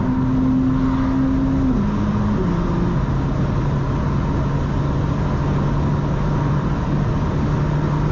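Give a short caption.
BMW M4 Competition xDrive's twin-turbo inline-six driving on the road under steady tyre and wind noise.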